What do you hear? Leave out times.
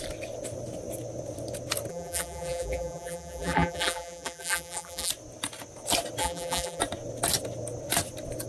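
Glossy slime being stretched, squished and pulled out of clear plastic molds by hand: an irregular run of sticky clicks and pops, a few of them sharp and loud.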